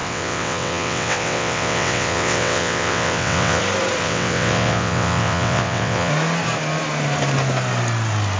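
Kia Sportage SUV's engine revving hard under load as it climbs a dirt slope off-road. Its pitch rises to a peak about six and a half seconds in, then falls away.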